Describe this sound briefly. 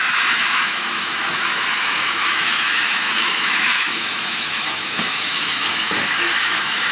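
Steam locomotive venting steam.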